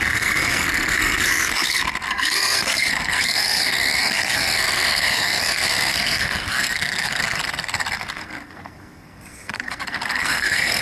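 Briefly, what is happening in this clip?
Brushless electric motor of a Losi 1/24-scale RC car whining, its pitch rising and falling again and again as the car speeds up and slows, over a rumble of the small tyres and chassis on rough paving, picked up by a camera riding on the car.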